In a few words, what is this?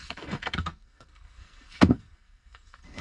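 knocking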